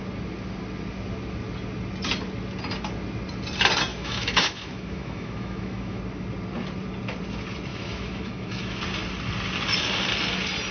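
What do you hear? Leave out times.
Flatbed tow truck running its winch and hydraulics to pull a wrecked SUV up the tilted bed.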